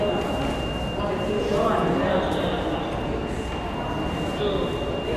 Ambience at Delancey Street/Essex Street station train, passengers are waiting for the F train to arrive.